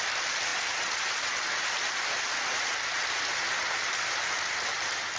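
Large audience applauding: dense, steady clapping that fades away near the end.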